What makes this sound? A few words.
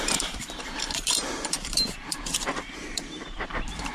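fishing tackle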